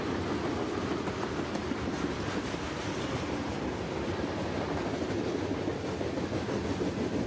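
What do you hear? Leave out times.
Freight train tank cars rolling past at speed: a steady rumble and rattle of steel wheels on rail, with irregular clicking over the rail joints.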